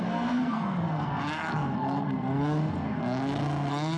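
Drift car's engine revving hard, its pitch climbing and dropping several times as the driver works the throttle through a slide, with tyres squealing against the pavement.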